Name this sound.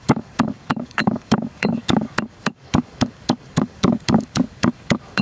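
mortar and pestle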